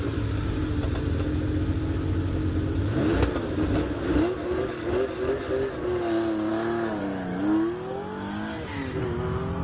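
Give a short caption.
Historic rally cars leaving a stage start line in turn.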